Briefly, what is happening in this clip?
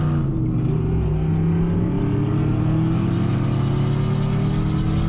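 Pickup truck V8 engine pulling at full throttle in a roll race, heard from inside the cab.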